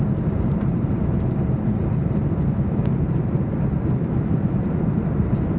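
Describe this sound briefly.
Steady cabin noise of a Boeing 777-200 on approach for landing with its flaps extended: a loud, even rush of engine and airflow noise with faint steady hums.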